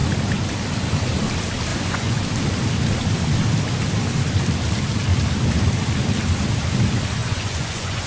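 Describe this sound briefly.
Heavy rain falling steadily with rolling thunder. Low rumbles swell and fade several times under the even hiss of the rain.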